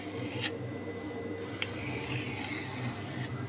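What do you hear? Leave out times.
Knife cutting through soft steamed yogurt pudding and scraping along the plate beneath, in several short strokes, over a low steady hum.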